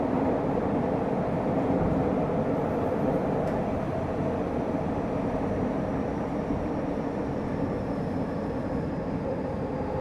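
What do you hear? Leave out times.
Interior running noise of a Fukuoka City Subway Series 2000 car with Hitachi GTO-VVVF traction control: a steady rumble of wheels and motors at speed.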